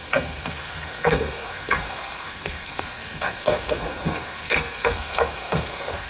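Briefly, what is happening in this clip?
A utensil stirring noodles and vegetables in a stainless steel pan on the stove, knocking and scraping against the pan at irregular moments over a steady sizzle from the hot pan.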